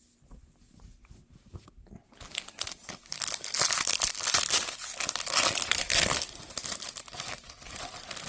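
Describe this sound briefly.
Foil wrapper of a Panini Absolute Football trading-card pack crinkling and tearing as it is opened by hand.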